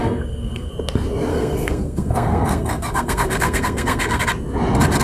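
Acrylic paint pen nib rubbing and scratching on sketchbook paper, faint, with a quick run of short back-and-forth strokes in the middle as white paint goes over darker swatches.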